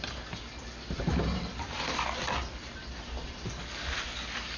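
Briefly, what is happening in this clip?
A kitchen sponge scrubbing a countertop and a glass-top stove, among scattered knocks and clatters of things being handled.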